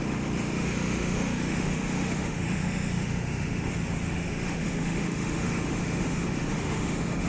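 Small motorcycle-type engine of a passenger tricycle running steadily under way, with wind and road noise from the open cab.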